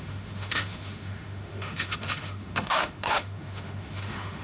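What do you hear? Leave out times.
Dry, powdery soil with small hard lumps being crumbled and pressed by hand: soft crackling and sifting, with a few sharp crunches.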